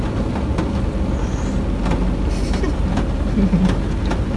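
Steady low hum of a car idling, heard inside the cabin, with scattered light clicks and scrapes of plastic spoons on paper pie wrappers. A brief voice sound about three and a half seconds in.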